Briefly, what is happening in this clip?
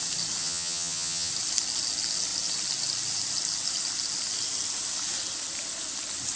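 Pakoras deep-frying in hot oil in a karai: a steady sizzle with scattered small crackles.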